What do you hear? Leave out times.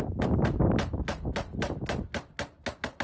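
Slater's hammer nailing a round-cut slate onto a chimney.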